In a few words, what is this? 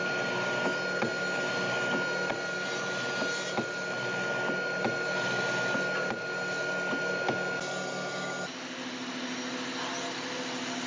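woodworking machine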